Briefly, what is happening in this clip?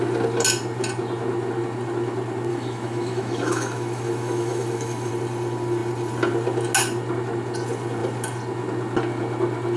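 Benchtop drill press running at a steady hum while it drills holes in 14 gauge steel plate, with sharp metallic clicks and scrapes now and then.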